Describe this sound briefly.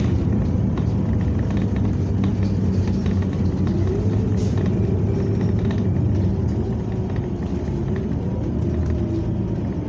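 New Flyer XN40 natural-gas city bus under way, heard from inside: steady engine and road rumble with a whine that rises and falls in pitch, and a few light clicks and rattles.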